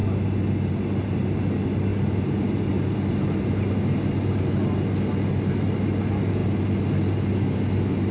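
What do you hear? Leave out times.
Cabin noise of an ATR 72 turboprop airliner in flight: the engines and propellers make a loud, steady drone with a strong low hum and its overtone, and it holds constant throughout.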